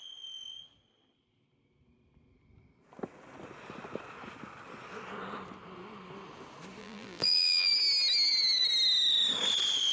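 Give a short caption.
Funke Tornado Wirbel whistling spinner fireworks.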